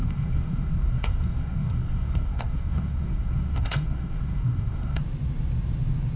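Flush cutters snipping the wire leads of through-hole resistors on a circuit board: four sharp, short metallic clicks, the loudest about three and a half seconds in, over a steady low hum.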